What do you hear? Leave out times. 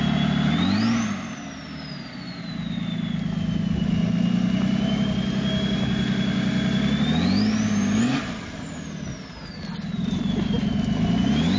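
BMW M57 3.0-litre twin-turbo straight-six diesel in a Volkswagen LT40 van being driven, with a turbo whistle that climbs steadily as it pulls.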